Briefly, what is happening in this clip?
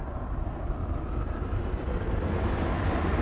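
Boeing 737-800's CFM56 jet engines running, a steady rushing noise over a low rumble that grows gradually louder.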